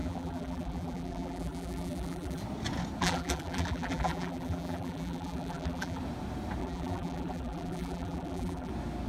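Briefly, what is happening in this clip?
JCB 3DX Super backhoe loader's diesel engine running steadily under load as the backhoe bucket digs into dry, stony soil.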